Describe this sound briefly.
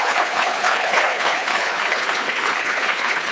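Audience applauding.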